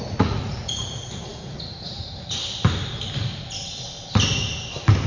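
A basketball bouncing on a hardwood gym floor in irregular thuds, with short high squeaks from sneakers on the court.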